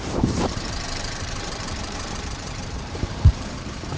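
Steady street-traffic noise with a motor vehicle's engine running nearby, and a single sharp thump about three and a half seconds in.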